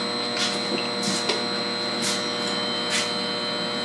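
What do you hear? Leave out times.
Steady electrical hum from switchgear and power equipment, several pitches held together, with a few brief soft ticks and rustles scattered through.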